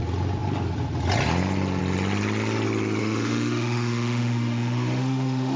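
Ford Ranger pickup's engine running at low revs, then, after a brief thump about one and a half seconds in, revving up with its pitch climbing steadily as the truck accelerates from a rolling start, levelling off and easing slightly near the end.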